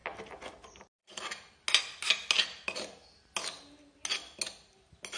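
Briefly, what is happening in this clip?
Stone pestle (ulekan) grinding chillies, tomatoes and shrimp paste into sambal terasi in a small stone mortar (cobek): bursts of quick rubbing and knocking strokes, stone on stone, with short pauses between.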